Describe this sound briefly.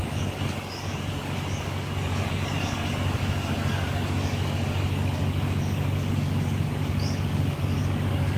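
Outdoor ambience: a steady low rumble.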